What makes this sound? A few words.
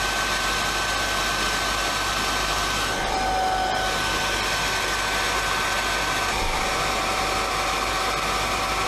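heat gun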